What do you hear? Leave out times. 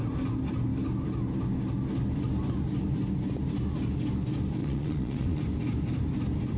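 Diesel-electric passenger locomotive running steadily as it approaches, growing gradually louder.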